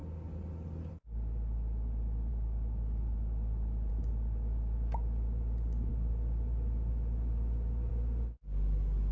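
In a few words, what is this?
car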